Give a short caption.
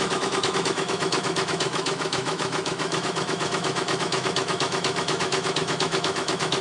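CNY E900 computerised embroidery machine stitching a design: a very fast, even run of needle strokes over a steady motor hum, with fainter whining tones that change pitch now and then.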